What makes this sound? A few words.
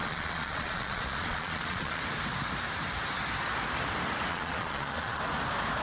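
waves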